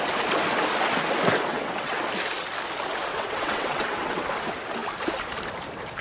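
Audience applauding, a dense steady patter of many hands clapping that fades away near the end.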